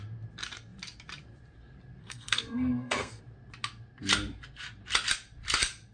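Steel anti-blowup tool being worked by hand, its spring-loaded dogs and mandrel clacking: a run of sharp metal clicks that grows louder in the last couple of seconds, with about five hard clacks near the end.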